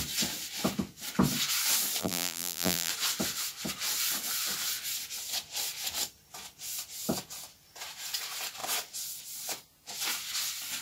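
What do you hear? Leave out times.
Paper towel wiping over the roaster's metal casing: a scratchy rubbing that goes on in long stretches, with a few light knocks against the machine.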